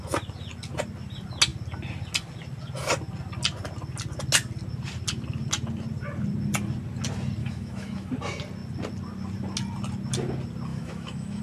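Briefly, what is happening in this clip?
Close-up eating sounds of a man eating rice by hand.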